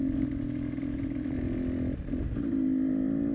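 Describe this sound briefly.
An engine running hard at high revs, its note wavering up and down.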